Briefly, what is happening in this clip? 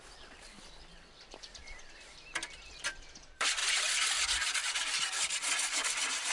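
A whetstone sharpening a scythe blade.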